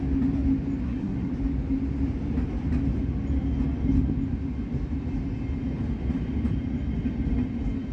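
Double-deck regional train running on the tracks: a steady rumble with a constant low hum and a few faint clicks from the wheels.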